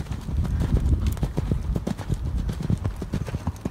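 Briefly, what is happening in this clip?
Hoofbeats of a horse cantering on sand arena footing: a continuous, even run of dull thuds.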